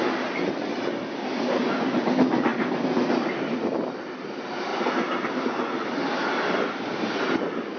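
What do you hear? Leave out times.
Electric freight train passing close by.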